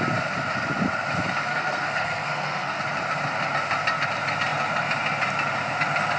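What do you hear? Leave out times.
Caterpillar D7 bulldozer's diesel engine running under load as the dozer pushes through bush, growing steadily louder as it comes closer.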